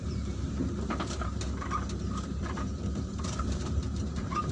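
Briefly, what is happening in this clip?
Truck engine running steadily as the truck drives, heard from inside the cab.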